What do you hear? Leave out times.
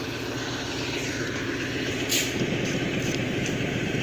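Diesel-electric locomotive engine running steadily and slowly growing louder.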